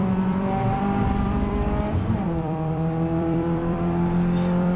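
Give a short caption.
Peugeot 208 Racing Cup car's turbocharged 1.6-litre four-cylinder engine heard from inside the cabin under race acceleration.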